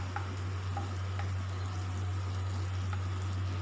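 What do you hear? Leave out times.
Sliced onions frying in oil in a nonstick pan, sizzling steadily as a wooden spatula stirs them, with a few light taps of the spatula; the onions are being browned. A steady low hum runs underneath.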